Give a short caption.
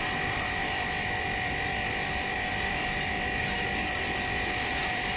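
Electric pressure washer motor running with a steady hum while its water jet sprays a bicycle.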